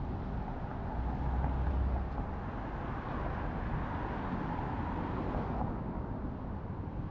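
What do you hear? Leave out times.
Road traffic.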